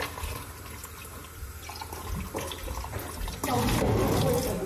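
Kitchen tap running into a sink as strawberries are rinsed in a plastic container. The water splashes louder, with a knock, about four seconds in.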